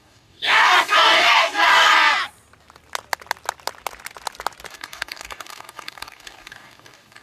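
A dance team shouting together in unison, one loud group cry in three pushes lasting about two seconds. Scattered handclaps follow, several a second, thinning out near the end.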